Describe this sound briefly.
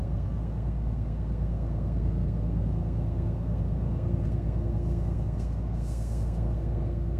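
Scania timber truck's diesel engine running steadily at low revs.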